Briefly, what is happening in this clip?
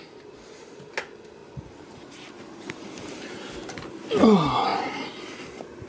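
Coleman 200A pressure lantern's burner hissing steadily as it runs.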